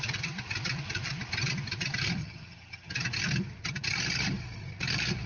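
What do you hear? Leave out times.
The 1951 Dodge Coronet's engine being cranked by its starter for a long stretch.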